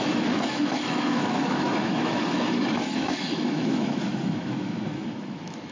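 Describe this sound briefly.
PKP Intercity passenger coaches rolling past along a platform: wheels click over the rail joints over a steady rumble, with a few thin high wheel squeals.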